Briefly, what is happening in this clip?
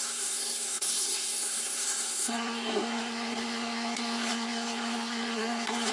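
Cordless drill spinning a sanding pad against a walnut and resin platter turning on a Laguna 1836 lathe: a steady high whine with sanding hiss.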